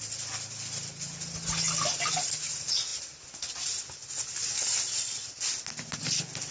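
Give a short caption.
Pot of chicken curry bubbling over an open wood fire, with scattered crackles and pops from the fire.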